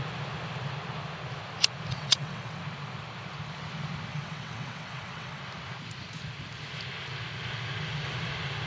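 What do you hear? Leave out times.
A lighter being struck.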